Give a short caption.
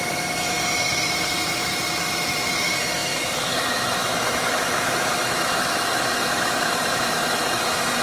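Southwestern Trak DPM CNC mill's spindle head switched on and running steadily, a whining hum of several steady tones over a hiss from the motor and variable-speed belt drive.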